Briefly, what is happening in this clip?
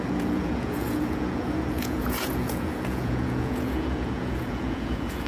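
Steady low mechanical rumble with a faint hum, broken by a few light knocks.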